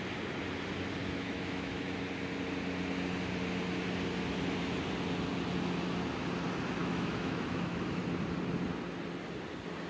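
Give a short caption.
Small waves washing in and out over a sandy beach.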